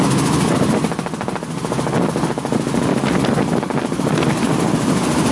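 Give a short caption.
Small helicopter in low flight, heard from inside the cockpit: engine and rotor running steadily with a fast pulsing chop from the blades.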